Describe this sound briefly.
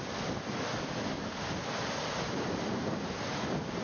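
Steady rush of wind and sea, with wind buffeting the microphone in uneven gusts.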